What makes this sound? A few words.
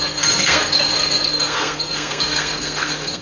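dishes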